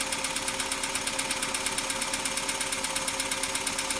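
International Harvester 152 slant-four engine idling steadily while its carburettor idle mixture is fine-tuned. It is running at about 22 inches of manifold vacuum, in the gauge's normal-engine range, which is really rather good for this engine.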